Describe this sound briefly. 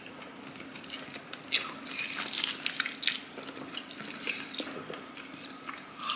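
Close-up eating sounds from cream pasta and pizza: soft chewing and small mouth sounds, with scattered light clicks of a fork and spoon against a ceramic bowl, over a faint steady hum.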